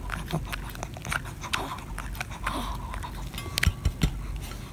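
Small dog licking a ceramic plate clean of sauce: a quick, irregular run of soft wet licking clicks, with a few sharper clicks against the plate near the end.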